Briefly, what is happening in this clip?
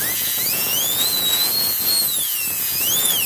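Compressed-air blow gun hissing loudly into a chainsaw bar's nose sprocket, blasting debris out of the sprocket and its bearings, with a whistling whine through the hiss that rises, wavers and falls.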